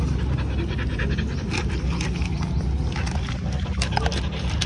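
Dog panting close by, with scattered light clicks of dry kibble being chewed and a steady low rumble underneath.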